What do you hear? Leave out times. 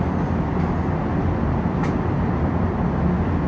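Compressed air hissing from a hand-held air gun as the car's panels are blown off before painting. It comes in long spells.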